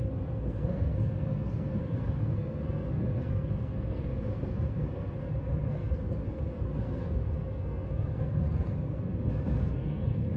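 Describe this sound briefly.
Tram running along the line, heard from inside the passenger car.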